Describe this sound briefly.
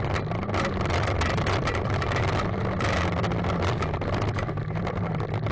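Rally car's engine working hard, heard from inside the cabin.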